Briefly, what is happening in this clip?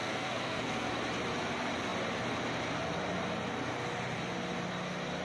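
Loud, steady engine-room noise from a large in-line marine diesel engine running, a dense din with a steady low hum under it.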